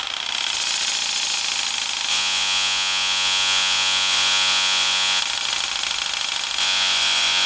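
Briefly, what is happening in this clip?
Licota's prototype rotary pneumatic valve-lapping tool, driven by compressed air, running with its suction cup on a valve in the cylinder head: it twists the valve back and forth against its seat. The steady air-driven rattle.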